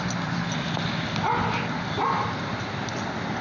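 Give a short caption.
A dog moving about on grass.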